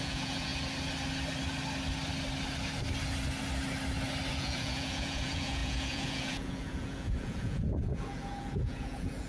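Mobile crane diesel engines running steadily during a heavy lift, with a constant hum under a hiss. The hiss drops away about six and a half seconds in, and a low thump follows.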